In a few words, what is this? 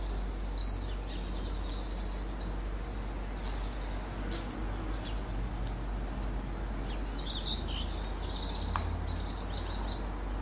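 ambient noise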